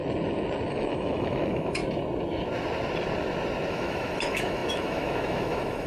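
Backpacking gas canister stove burner hissing steadily under a pot, with a few light metal clinks as the lid is set on the pot; near the end the hiss drops as the flame is turned down.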